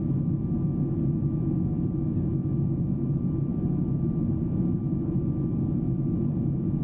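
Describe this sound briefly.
Jet airliner cabin noise during the climb after takeoff: a steady low rumble of engines and airflow, with a faint steady whine above it.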